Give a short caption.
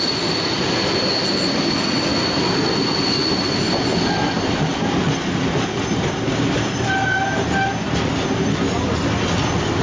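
Steam locomotive 3642, a New South Wales 36 class, and its train of heritage carriages rolling past on a curve.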